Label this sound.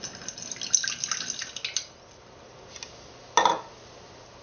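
pouring water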